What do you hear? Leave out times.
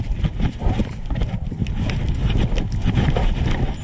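Uneven, rhythmic thumping and jostling of a big dog on the move, picked up by a GoPro strapped to its harness, with heavy low rumble from the camera bouncing against the dog's body.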